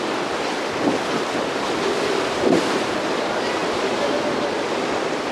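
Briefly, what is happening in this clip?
Steady rush of wind and choppy water with wind buffeting the microphone, broken by several short thumps.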